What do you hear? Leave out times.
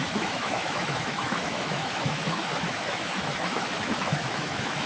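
Small waterfall pouring into a shallow pool and splashing over bamboo poles.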